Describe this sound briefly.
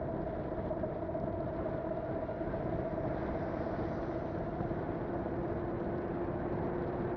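A car driving on a wet road.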